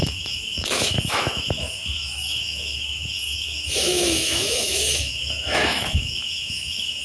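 A woman crying with her shirt pressed over her mouth: a muffled, wavering sob about halfway through, and a few knocks and rustles of handling, over a steady high-pitched drone of crickets.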